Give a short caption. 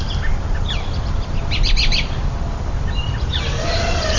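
Birds chirping and calling, with several stretches of rustling noise and two short sharp clicks later on.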